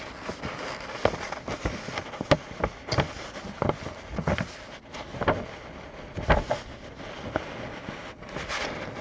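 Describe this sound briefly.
Crackling and irregular clicking of plastic wrap and cardboard hobby boxes being handled, with a few sharper snaps.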